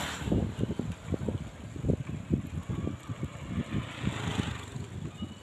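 Wind buffeting the microphone while riding along a road, giving an uneven low rumble, with a motor scooter passing about four seconds in.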